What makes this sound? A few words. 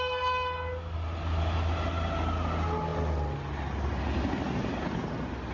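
passenger train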